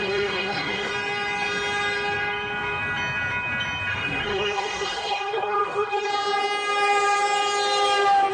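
Caltrain gallery cab car 119 sounding its multi-chime K2 air horn as the train approaches at speed: two long blasts, the second longer, its pitch sagging near the end as the train passes close by, over the rumble of the train on the rails.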